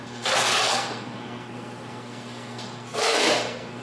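Masking tape pulled off the roll in two short rasping strips along a truck's rocker panel, one near the start and one about three seconds in.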